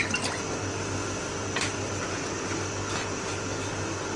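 Cooking oil heating in a nonstick karahi, giving a few faint crackles: three quick ones just after the start and one more a little before two seconds in, over a steady low hum.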